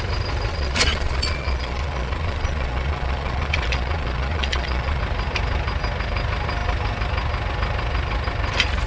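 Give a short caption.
2.3-litre four-cylinder diesel engine of a 1968 International Harvester B275 tractor running steadily while it pulls a two-furrow trailed plough through the soil. A few short knocks sound over it.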